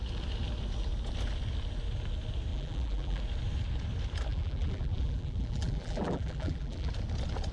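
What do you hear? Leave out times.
Wind buffeting the microphone of a mountain bike's camera as it runs fast down a descent, over a deep steady rumble from the tyres on a rough road, with scattered knocks from the bike.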